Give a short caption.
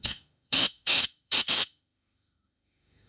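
Black francolin calling.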